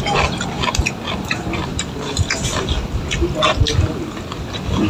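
A person chewing raw vegetables by mouth: faint, irregular crunching clicks.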